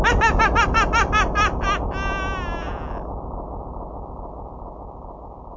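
A high-pitched laugh, a run of quick 'ha's about five a second ending in a short held note, trails away over a steady rumbling whoosh from the wormhole portal. The whole sound fades steadily as it recedes into the portal, and the laugh stops a little past halfway.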